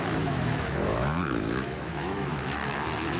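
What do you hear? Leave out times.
Motocross dirt bike engines racing, revving up and down.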